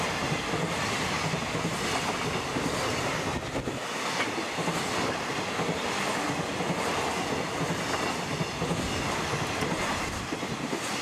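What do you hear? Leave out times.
Freight train hauled by a JR Freight EF64 electric locomotive approaching and passing, with container flatcars.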